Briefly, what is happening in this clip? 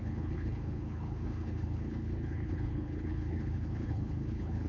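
An off-road vehicle's engine running at a steady speed as it drives along a sandy dirt track, heard from on board.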